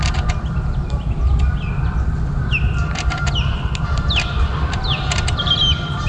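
North American ospreys calling: a series of sharp, downward-slurred whistled notes that come thicker and clearer from about two and a half seconds in, over a low steady rumble. The calls belong to ospreys contesting the nest territory.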